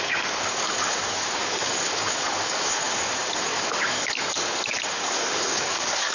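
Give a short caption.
Steady high-pitched insect trilling, with faint scattered short chirps and ticks over it.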